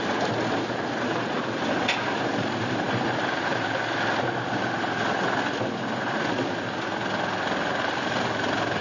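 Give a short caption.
Yulong TR-A80130 wood chipper running steadily with a loud, continuous mechanical noise as its chain conveyor feeds logs and branches into the feed roller.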